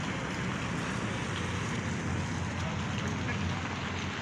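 Steady rushing noise with a low rumble, typical of wind buffeting the microphone.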